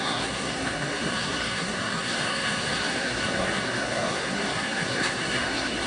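Steady rushing noise of tsunami floodwater and debris surging between houses, heard through a television's speaker.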